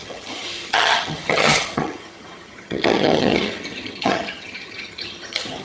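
Water poured from a plastic bottle into a small ceramic bowl for about a second, about halfway through, followed by a click. Two sharp knocks, the loudest sounds, come before the pouring.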